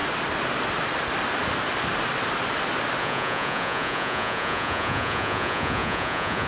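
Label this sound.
rain on roof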